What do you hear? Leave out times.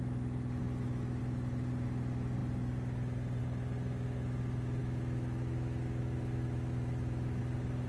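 Small piston aircraft engine and propeller running at a steady power setting in flight, heard from inside the cockpit: an even, unchanging drone with a strong low hum.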